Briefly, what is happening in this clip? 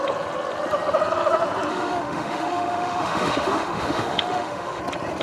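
Electric dirt bike's motor whining at a pitch that drifts up and down with speed, over tyre noise on a dirt trail, with scattered sharp clicks and rattles as the bike goes over bumps.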